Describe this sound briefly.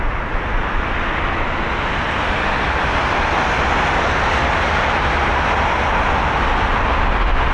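Airbus A330-300's Rolls-Royce Trent 700 jet engines on final approach: a steady jet rumble that grows gradually louder as the airliner nears.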